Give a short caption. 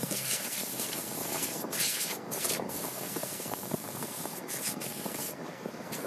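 Compressed-air blow gun hissing as it blasts dirt and dust off the steel floor of a scraper bowl, easing off briefly a few times.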